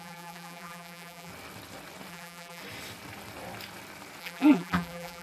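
Chicken and tofu simmering in their own juices in a nonstick frying pan, a steady bubbling hiss, as a wooden spoon stirs them. Near the end come two short, loud sounds that fall in pitch.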